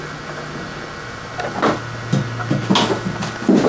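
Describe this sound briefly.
Siamese kitten pawing and clawing at a cat scratcher: scattered knocks and taps at irregular intervals.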